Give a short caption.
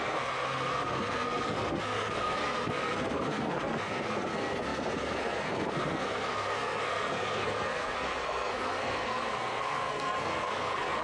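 BMW F800GS parallel-twin engine running at low speed while riding through a rock-cut tunnel.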